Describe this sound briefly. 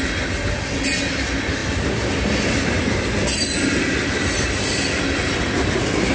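Freight cars of a Norfolk Southern train rolling steadily past at close range: a continuous rumble and rattle of steel wheels on rail, with wheels squealing on the rail at times and an occasional sharper clank.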